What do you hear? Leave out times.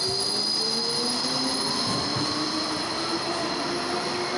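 Electric tram running close by.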